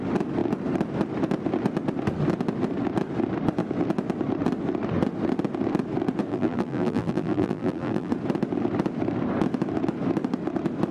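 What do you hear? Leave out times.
Picone Fireworks pyrotechnics going off in a dense, continuous barrage of rapid bangs and crackles, with no let-up.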